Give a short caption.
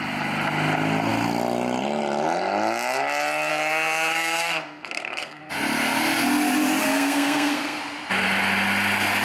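Cars driving off one after another, engines and exhausts revving up in rising sweeps as they accelerate past, three clear pulls, with abrupt cuts between passes and steady engine and tyre noise in between.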